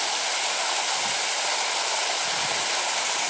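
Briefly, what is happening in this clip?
Steady rush of water from two small waterfalls pouring into a pond.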